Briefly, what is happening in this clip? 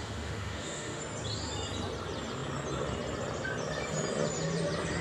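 Small birds chirping and giving rapid high trills again and again over steady outdoor background noise with a low hum.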